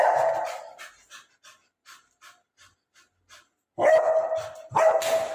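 Beagle barking at a monkey outside the gate. The first bark dies away within about a second, and after a roughly three-second lull two more loud barks follow.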